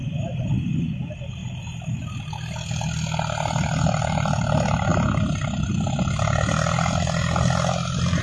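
John Deere four-wheel-drive tractor's diesel engine running steadily under load while it pulls a rotavator through a flooded paddy. From about two and a half seconds in it gets louder and a higher note joins the low drone.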